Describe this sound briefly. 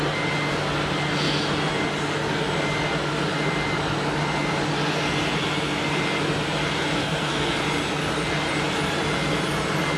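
Radio-controlled model construction machinery running: a steady low mechanical hum with a high warning beeper repeating over and over, like a reversing alarm.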